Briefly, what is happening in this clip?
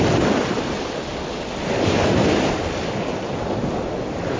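Ocean surf.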